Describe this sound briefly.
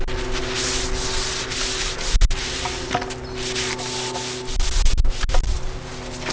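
Paper towel rubbed back and forth along a pine plank, wiping off excess water-based grey wood stain, in repeated strokes with short pauses between them.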